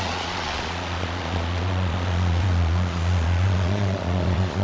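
Rain falling on an umbrella and car tyres hissing on a wet road, over a steady low wind rumble. About two seconds in, a vehicle engine's steady hum joins in and holds.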